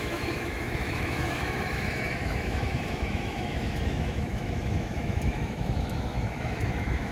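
Uneven rumble of wind on the microphone and road noise from a bicycle being ridden, with traffic noise from the road behind it.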